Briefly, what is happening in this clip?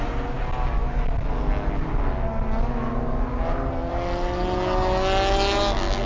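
Several race car engines revving at once, their overlapping notes rising and falling as the cars accelerate and lift.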